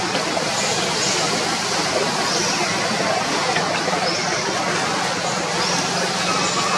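Outdoor tree-canopy ambience: a steady hiss with a short, high, upward-sweeping call repeating about every one and a half seconds, and a faint click near the end.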